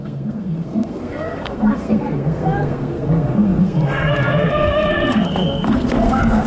Mont-Saint-Guibert, Belgique - Soapbox race
A soapbox race in Mont-St-Guibert. A little girl is crying.